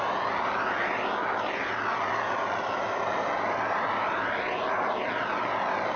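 Bernzomatic propane torch on a 1-pound bottle burning with a steady hiss, its tone shifting in slow sweeps as the torch is moved about.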